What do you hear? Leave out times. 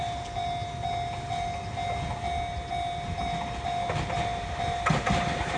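Japanese level-crossing warning bell ringing steadily while a Sotetsu electric commuter train passes close over the crossing.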